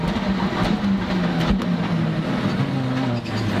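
Skoda WRC rally car's engine heard from inside the cabin, pulling hard, then its revs falling in steps near the end as it slows for a hairpin.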